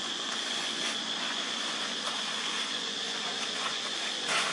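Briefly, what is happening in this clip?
Outdoor ambience: a steady high-pitched hiss.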